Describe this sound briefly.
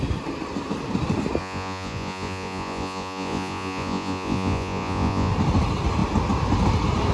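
WDP4D diesel-electric locomotive with a 16-cylinder two-stroke EMD engine passing at speed.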